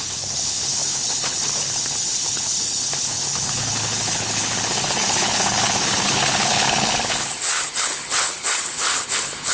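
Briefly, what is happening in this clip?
A small twin-cylinder model steam engine running fast, its exhaust an even hiss.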